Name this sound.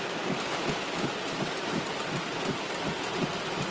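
rain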